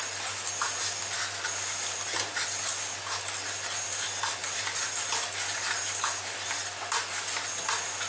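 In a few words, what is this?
rubber band car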